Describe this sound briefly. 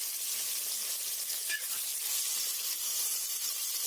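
Onions, green chillies and tomatoes frying in coconut oil in a pressure cooker, with ginger-garlic paste just added. The sizzle is steady and is stirred with a wooden spatula.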